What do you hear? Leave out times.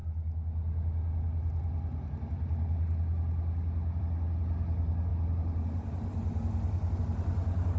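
Takargo 6007, a Euro 4000 diesel-electric locomotive with an EMD two-stroke V16, approaching and passing close by at the head of a freight train, its engine a deep steady drone that grows louder.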